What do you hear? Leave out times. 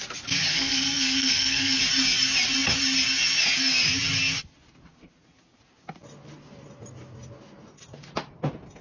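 Water spraying from a kitchen tap over bowls and plates as they are rubbed clean.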